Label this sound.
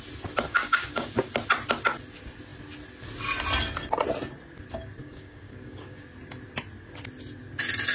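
cooking sounds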